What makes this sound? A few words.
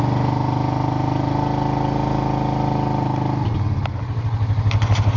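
ATV engine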